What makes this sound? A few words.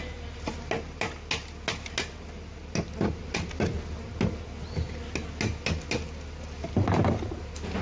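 wooden box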